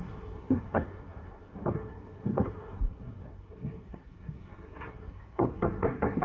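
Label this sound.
door knock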